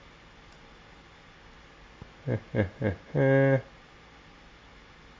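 A man's brief laugh: three short pulses of laughter, then a drawn-out 'I…', with quiet room tone before and after.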